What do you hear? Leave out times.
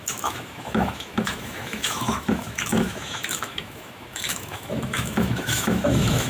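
Close-up eating by hand: irregular chewing and small mouth clicks from someone eating rice with fried vegetables.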